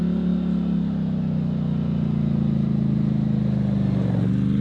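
Sport ATV engine running at a steady, even speed as the quad rides toward the listener, getting a little louder as it approaches, with a brief slight dip in pitch about four seconds in.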